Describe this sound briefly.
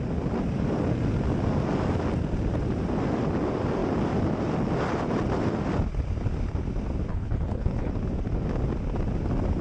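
Loud, steady wind noise buffeting the microphone over the running of a vehicle, surging now and then.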